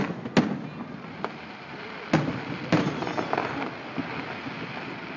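Aerial firework shells bursting: two quick pairs of loud bangs, one pair near the start and one about halfway through, each bang trailed by a rumbling echo, with a lighter pop between them.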